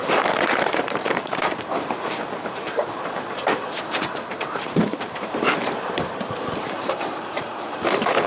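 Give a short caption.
Handling noises.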